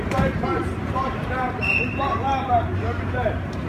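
Men's voices talking and calling out over one another during a football drill, with no single clear speaker. A short high tone sounds about two seconds in, and a low steady hum comes in during the second half.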